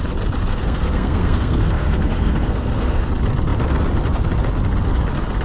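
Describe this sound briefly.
Mountain bike riding fast down a dirt trail: tyre roar and wind rushing over the camera's microphone make a loud, steady rumbling rush.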